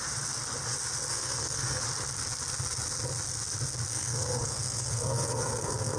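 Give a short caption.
Dosa batter sizzling on a hot griddle as it is spread and oil is drizzled over it.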